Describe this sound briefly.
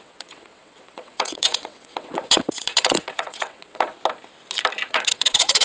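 Fingers working at the hard clear plastic case of an iPod nano box: scattered sharp plastic clicks and creaks.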